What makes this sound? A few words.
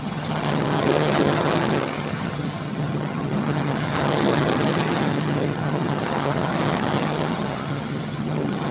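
ocean waves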